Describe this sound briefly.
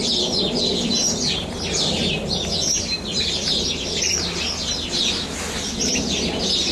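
A flock of small aviary birds chirping and twittering continuously, many short high calls overlapping without a break.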